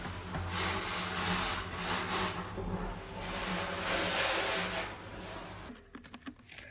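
Septic pump truck running: a steady low engine hum with a loud rushing hiss that swells and fades several times, dropping away about six seconds in.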